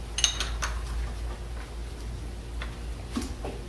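Light metallic clicks and clinks of a box-end wrench being fitted onto the lock nut of a valve rocker arm's adjusting screw. The clicks come as a quick cluster about half a second in, then a few single ones later, as a too-tight exhaust valve is about to be readjusted.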